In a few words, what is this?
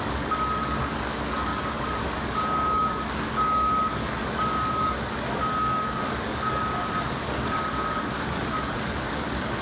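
backup alarm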